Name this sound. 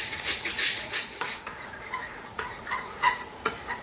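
pepper mill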